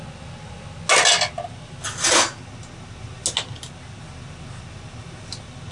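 Kitchen clatter: a few short knocks and scrapes of metal pots and utensils, the loudest about a second in, over a steady low rumble.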